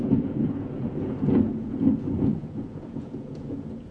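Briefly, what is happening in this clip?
Thunder.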